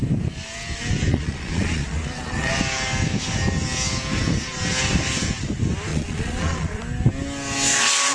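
Polaris snowmobile engine revving up and down as the sled churns through deep powder snow. Its pitch drops sharply about seven and a half seconds in as the throttle comes off.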